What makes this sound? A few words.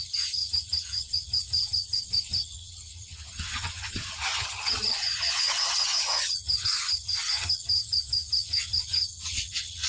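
cricket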